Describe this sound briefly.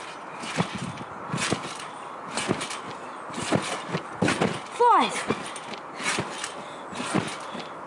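Irregular thumps and knocks of a person's footsteps and landings close to the microphone.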